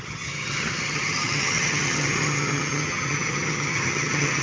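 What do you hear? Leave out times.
Caterpillar 12F motor grader's diesel engine working under load as the grader drives closer, growing louder.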